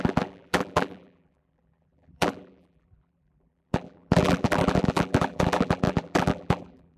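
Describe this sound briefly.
Several rifles firing together along a firing line. Rapid, overlapping shots come in long strings separated by short pauses, with scattered single shots in between.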